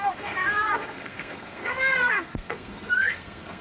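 Children yelling in a scuffle: three or four drawn-out cries that rise and fall in pitch, with a thump about two and a half seconds in.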